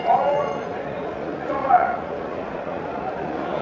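Steady background noise of a stadium crowd, with two short shouts from voices in the crowd: one just after the start and one about two seconds in.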